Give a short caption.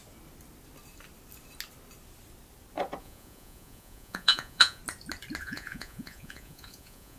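Close-miked chewing of a mouthful of grilled eel in spicy sauce: soft, wet mouth clicks scattered throughout.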